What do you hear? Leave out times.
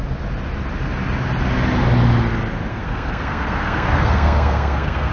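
Car driving on a road.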